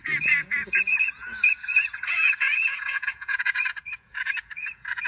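Many birds calling at once: a continuous chatter of short, rapid, overlapping calls.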